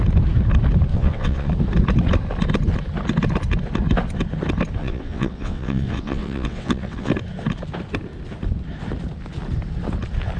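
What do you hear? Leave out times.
Footsteps of a person walking across grass and dry ground, a steady run of short crunchy steps.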